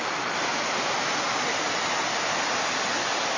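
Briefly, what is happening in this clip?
Canal water flowing, a loud, even, unbroken rush.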